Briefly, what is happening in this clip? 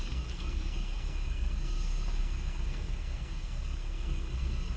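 Scania R520 timber truck's V8 diesel engine running with a steady low rumble as the truck reverses slowly.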